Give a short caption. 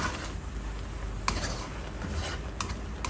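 Spatula and metal ladle stirring a saucy shrimp stir-fry in a wok, scraping and knocking against the pan in irregular clicks, over a steady low hum.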